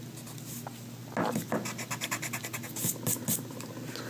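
Graphite pencil scratching on paper in a few short, separate strokes, as quick lines are drawn; the loudest stroke comes about one and a half seconds in, with a quick run of lighter scratches near the end.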